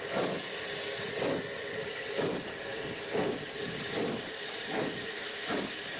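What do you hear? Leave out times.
USATC S160 2-8-0 steam locomotive No. 2253 'Omaha' pulling away with a train, its exhaust beats coming quicker as it gathers speed over a steady hiss of steam.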